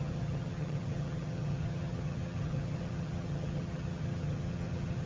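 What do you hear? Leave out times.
Steady low hum with an even hiss: the background noise of the recording room.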